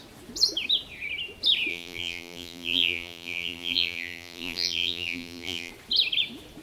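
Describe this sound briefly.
Small birds chirping in a chorus.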